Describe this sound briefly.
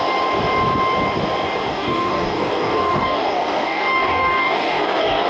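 Two Rolls-Royce Dart turboprop engines of a Hawker Siddeley Andover running as it taxis, with a steady high whine.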